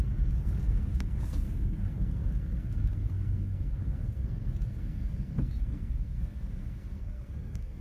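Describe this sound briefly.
Inside a car's cabin while it drives along an unpaved dirt road: a steady low rumble of tyres and engine, with a few brief knocks.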